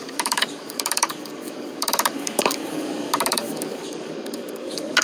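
Steel chisel pushed and levered by hand into the wood around the metal wedge in a hatchet's eye, giving about seven short bursts of rapid clicking and scraping as wood and metal are picked at.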